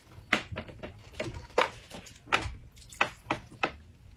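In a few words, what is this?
dishes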